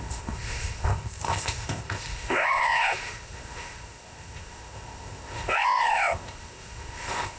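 Young kitten mewing twice, two high calls a few seconds apart, each rising then falling in pitch. A couple of sharp clicks come just before the first mew.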